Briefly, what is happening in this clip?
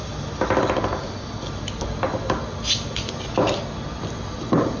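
Handling noises from a metal airsoft V3 gearbox shell on a tabletop.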